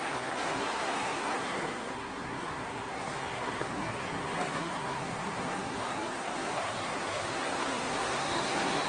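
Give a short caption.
Road traffic with Mercedes-Benz Citaro city buses driving past: a steady wash of engine and tyre noise.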